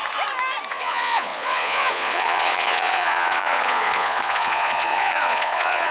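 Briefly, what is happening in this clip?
Football stadium crowd cheering and shouting after a touchdown, with nearby fans' voices and whoops over the roar of the stands.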